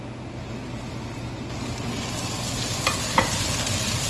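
Chopped onions sizzling as they fry in hot oil with curry leaves in a nonstick pot, stirred with a spatula that knocks against the pan twice about three seconds in.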